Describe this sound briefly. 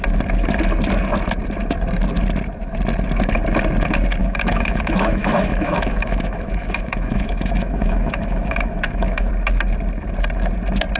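Mountain bike running fast over a gravel trail, picked up by a bike-mounted camera: tyres crunching on gravel, the bike rattling and clattering over bumps, and a deep wind rumble on the microphone.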